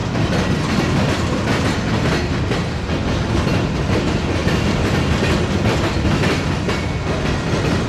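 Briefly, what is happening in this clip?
Empty coke hopper cars rolling past, their steel wheels clattering steadily over the rail diamond crossings in a continuous clickety-clack.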